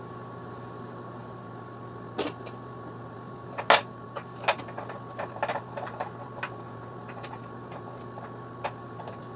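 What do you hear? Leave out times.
Scattered metallic clicks and clinks of hand tools and small metal parts being handled while working on a scooter's rear transmission case.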